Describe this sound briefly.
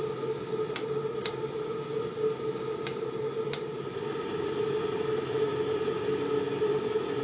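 Stuart 7A model steam plant in steam: a steady hiss with a constant hum from the running engine and boiler.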